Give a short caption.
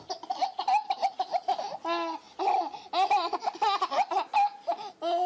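Baby laughing in a string of high-pitched bursts.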